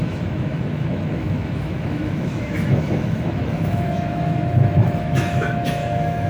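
Running noise of a moving electric suburban train: a steady low rumble with wheel knocks over the rails, two louder ones about four and a half seconds in. A steady whine joins about three and a half seconds in.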